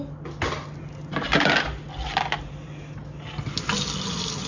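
A few sharp clinks and knocks of a red plastic bowl and spork being handled in a stainless steel sink. The loudest knock comes about one and a half seconds in.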